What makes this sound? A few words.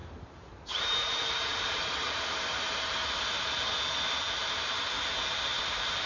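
power drill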